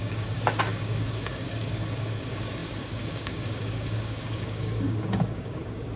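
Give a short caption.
Taro root masala sizzling in an open pressure cooker pot while a wooden spatula stirs it, with a few sharp clicks of the spatula against the pot.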